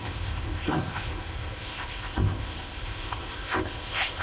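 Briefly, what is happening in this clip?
Scrub sponge rubbing over a gas stovetop around the burners, in short, irregular wiping strokes.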